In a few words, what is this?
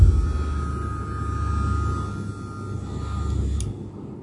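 massager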